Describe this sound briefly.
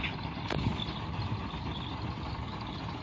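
Dump truck's diesel engine running steadily with its tipper bed raised after unloading sand, with a few sharp knocks along the way.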